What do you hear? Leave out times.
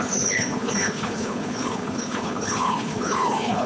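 Cocker spaniel puppies eating from metal bowls: faint small clicks and a string of soft, high whines that fall in pitch, several in a row.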